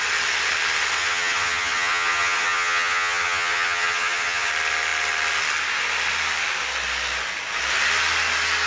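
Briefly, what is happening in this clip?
Corded electric drill with a long masonry bit running steadily as it bores right through a tiled wall.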